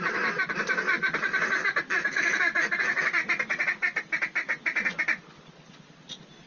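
Duck call blown in a long, fast run of short quacking notes, loud and close, that cuts off sharply about five seconds in.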